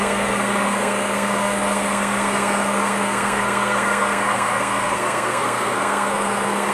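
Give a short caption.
JISIWEI i3 robot vacuum cleaner running in its auto cleaning mode: a steady whirring hum from its suction motor, with a constant low drone underneath.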